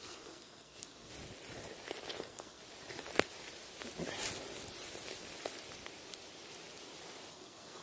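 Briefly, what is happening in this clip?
A hand digger cutting through grass turf and soil.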